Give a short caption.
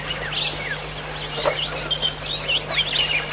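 Wild birds calling and chirping in the bush, many short overlapping calls and sweeps with no pause, over a faint steady low hum.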